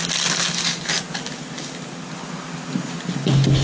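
Crinkling of a plastic bag holding spare rubber drive belts as it is handled, then a few knocks and handling noises about three and a half seconds in as the rock tumbler's metal base is picked up.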